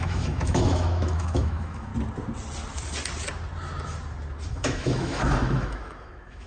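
Front door being unlocked and opened: sharp clicks and knocks of the lock and latch, the loudest about half a second in, and another knock about five seconds in.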